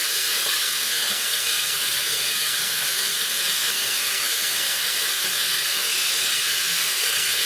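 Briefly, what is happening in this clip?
Steady, even hiss with no distinct events: the self-noise of a Canon Rebel T2i's built-in microphone and preamp with its gain turned up.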